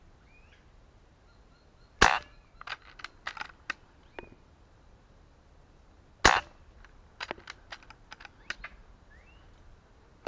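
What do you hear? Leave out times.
Four shots from 6.35 mm (.25 calibre) PCP air rifles.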